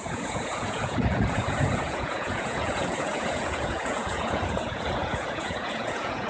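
Steady rush of whitewater in tidal rapids, with one thump about a second in.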